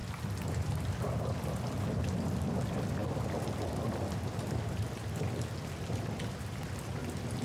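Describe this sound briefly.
Steady rain falling.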